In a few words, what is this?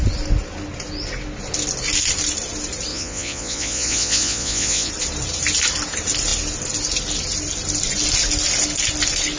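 water tap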